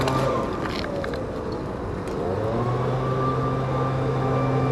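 A steady motor hum that drops out about half a second in and comes back about two and a half seconds in, with a few sharp clicks in the first second.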